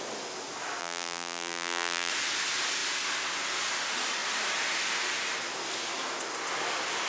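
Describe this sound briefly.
Blower-type pet dryer running with a steady loud hiss and a thin high whine.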